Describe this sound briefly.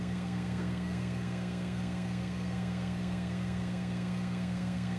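Steady electrical hum made of several even, unchanging tones, strongest at a low pitch.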